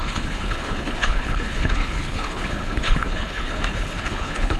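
Eight-oared rowing shell under way at race pace: oars clunking in their oarlocks about every two seconds, once per stroke, over water rushing along the hull and wind on the microphone.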